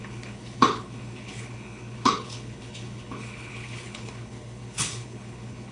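Fox squirrel feeding at a hanging wire-cage seed feeder: four sharp clicks or cracks at uneven gaps of one to three seconds, over a steady low hum.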